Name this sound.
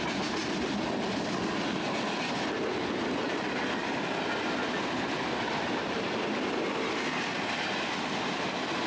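freight train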